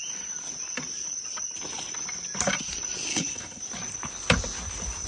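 Crickets chirring steadily at a high pitch, with a few short knocks and rustles, the loudest about four and a half seconds in.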